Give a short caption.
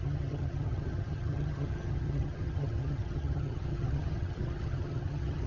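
Chao Phraya Express boat's diesel engine running under way: a loud, steady low rumble.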